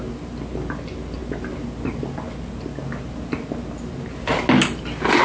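A person sipping quietly through a drinking straw, with faint mouth and swallowing clicks. Near the end there is a sharp click, then a short burst of breathy noise.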